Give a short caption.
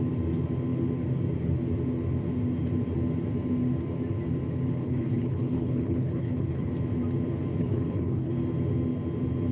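Cabin noise of an ATR 72-600's twin Pratt & Whitney PW127 turboprops running at low power while the aircraft taxis after landing: a steady, even drone with a few held humming pitches and a faint higher whine.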